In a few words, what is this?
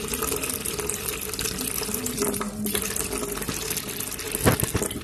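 pouring water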